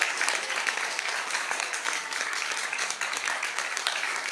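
Audience applause: many hands clapping together at a fairly steady level.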